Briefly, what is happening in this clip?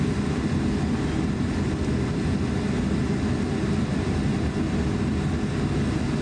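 Cabin noise of a Boeing 737-900 taxiing: a steady low rumble from its engines at taxi power, with a faint steady high whine.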